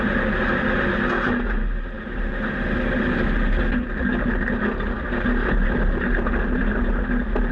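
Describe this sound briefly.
Panzer I tank's engine running loudly, heard from inside the steel hull.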